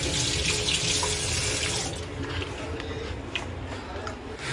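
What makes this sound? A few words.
water tap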